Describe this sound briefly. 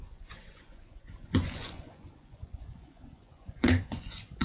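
Scattered clicks and small knocks of a carving knife cutting into and working over a wooden woodblock.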